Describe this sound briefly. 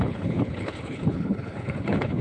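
Small motorcycle engine running at low speed while riding over a rough dirt track, heard as an uneven low rumble.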